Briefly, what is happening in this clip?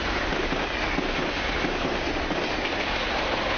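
Electric-hauled passenger train of stainless-steel coaches passing at speed without stopping.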